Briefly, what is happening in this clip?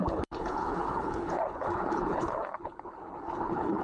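Muffled underwater sound picked up by a submerged camera: water rushing and sloshing with a steady low hum underneath. It drops away briefly a few times.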